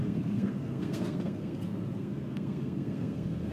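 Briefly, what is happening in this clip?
Cabin noise inside a moving highway bus: a steady rumble of engine and road.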